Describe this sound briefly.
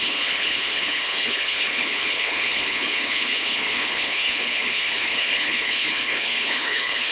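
Electric countertop blender motor running steadily: a loud, continuous whir that switches on abruptly and does not change.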